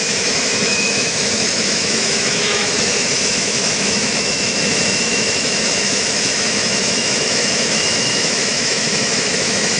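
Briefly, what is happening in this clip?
BK 117 rescue helicopter running on the ground with its main rotor turning: the whine of its twin turbine engines and the whoosh of the blades.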